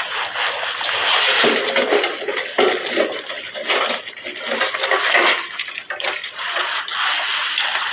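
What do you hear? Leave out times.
Wood fire burning in a furnace firebox, rushing and crackling, with many sharp pops and a level that swells and falls.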